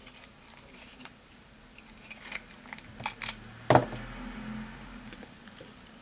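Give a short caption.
Hands handling a Master Lock 189D padlock and its keys: scattered light metal clicks and rattles.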